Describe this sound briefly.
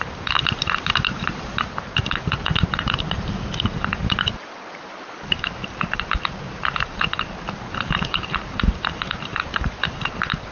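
Rapid, dense scratching and rubbing very close to the microphone.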